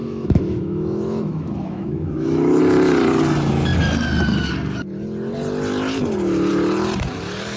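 Drift car's engine revving hard and rising and falling in pitch as the car slides sideways, its rear tyres spinning and squealing in a cloud of smoke. The sound swells twice, about two and a half seconds in and again about six and a half seconds in.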